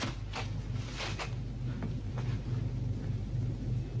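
Sharp hits and thuds from a hand-to-hand fight, a few close together in the first second and a half and fainter ones later, over a steady low hum.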